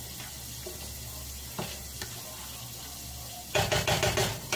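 Diced chicken sizzling faintly in a skillet while it is stirred with a silicone spatula, with a few soft clicks of the spatula. A little under four seconds in, about six quick loud taps of the spatula against the pan.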